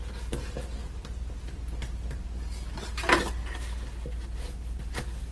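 Folded cardstock box being pressed and handled by hand: soft paper rubbing and light taps, with one sharper click about three seconds in, over a steady low hum.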